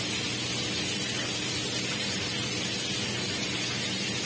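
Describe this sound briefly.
Steady hiss with a faint low electrical hum from a running deep-well submersible pump setup, the motor drawing about 14 to 15 amps.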